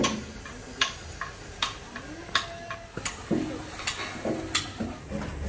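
Sharp metallic clicks and knocks at irregular spacing, roughly one a second, as men work on a steel I-beam: metal parts and tools striking steel.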